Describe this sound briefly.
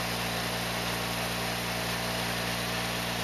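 Craftsman GT6000 garden tractor's 18 hp engine running steadily at constant speed, a low hum under a broad, even rushing noise.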